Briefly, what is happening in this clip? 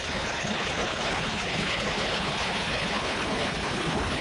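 DM62 diesel locomotive and its AMD3 rail-flaw-detector railcar running past.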